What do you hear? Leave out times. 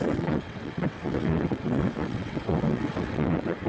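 Wind buffeting a moving camcorder's microphone, a dense rushing noise.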